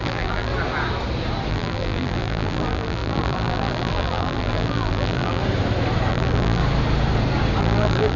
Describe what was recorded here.
Walking through the traditional market, Sony PCM D50+ Soundman OKM II